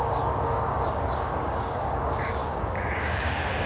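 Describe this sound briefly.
A cicada held between the fingers gives harsh, buzzing squawks.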